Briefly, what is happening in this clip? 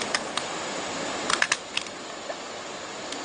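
Water trickling and running steadily.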